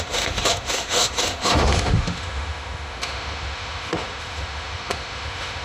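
Bow saw cutting through a small fallen tree trunk in quick strokes, about four a second, stopping about two seconds in. A few sharp knocks follow, the loudest about four seconds in.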